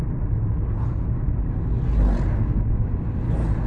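Steady low rumble of road and engine noise heard inside a car's cabin while it drives along a highway.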